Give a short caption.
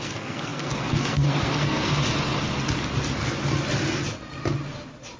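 A whisk stirring and scraping through a crumbly mix of flour, icing sugar, softened butter and egg whites in a bowl.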